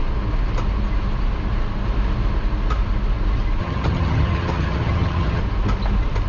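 Engine of a Toyota Bandeirante 4x4 running steadily while driving over stone-paved streets, heard as a loud, even drone inside the vehicle. Now and then a sharp knock or rattle comes through, about three times.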